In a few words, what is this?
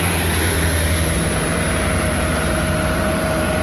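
truck engine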